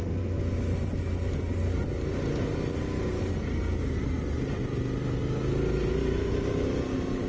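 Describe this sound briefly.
A 2021 Yamaha Ténéré 700's parallel-twin engine running while the bike is ridden. The engine note rises and falls several times as the throttle opens and closes.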